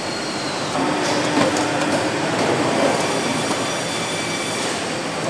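Steady machinery noise of a car assembly hall, with faint steady tones and scattered metallic clicks. Busier in the middle, it changes abruptly and becomes quieter and duller a little before the end.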